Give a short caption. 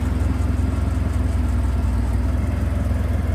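1979 Triumph Dolomite Sprint's 16-valve slant-four engine idling steadily on about a fifth choke, just after a cold start.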